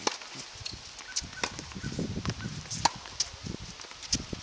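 Tennis balls bouncing and being struck on outdoor hard courts: scattered faint, sharp knocks a second or so apart.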